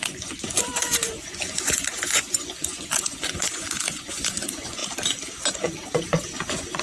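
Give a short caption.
Several short rising-and-falling animal cries among scattered clicks and knocks.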